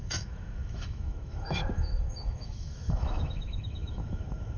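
Handling noise of a steel cleaver at a belt-grinder bench: two sharp metallic clinks in the first half-second, another just before two seconds in, and a duller knock with a rustle about three seconds in.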